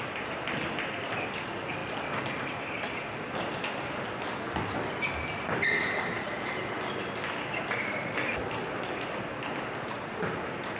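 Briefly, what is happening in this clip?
Table tennis rallies: the ball clicking off bats and table in quick exchanges, each hit ringing briefly with a high ping.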